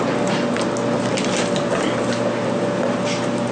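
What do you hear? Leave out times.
Silicone spatula scraping and pushing a thick, creamy spinach and chicken filling around a skillet to split it in two: soft, squishy scrapes and small clicks against the pan, over a faint steady hum.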